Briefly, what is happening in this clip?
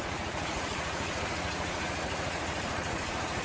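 Sawmill saw running steadily as mahogany logs are pushed through it by hand, a loud unbroken mechanical noise.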